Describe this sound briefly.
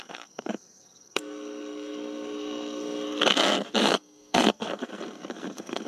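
Eico 147A signal tracer's speaker putting out hiss and loud bursts of static crackle as its knobs are turned to the RF side.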